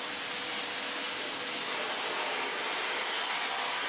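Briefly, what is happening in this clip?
Media-blasting nozzle hissing steadily as it blasts medium-grit glass media at a bare steel car body shell.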